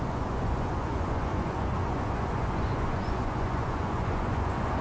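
Outdoor ambience: a steady rushing background noise with a few faint, high bird chirps, once near the start and twice past the middle.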